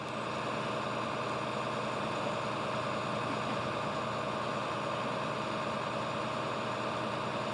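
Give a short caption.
Truck engines idling.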